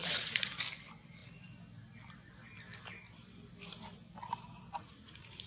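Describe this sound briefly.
Steady high-pitched buzz of insects such as cicadas or crickets in the trees.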